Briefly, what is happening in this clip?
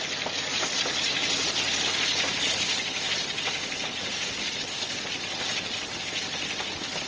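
Steady running noise of a train hauled by Class 35 Hymek diesel-hydraulic locomotive D7076: a constant rush of wind and wheel noise at an open window.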